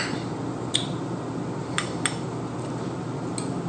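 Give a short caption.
A metal fork clicking against a ceramic bowl of food, about five short sharp taps at uneven intervals over a low steady room hum.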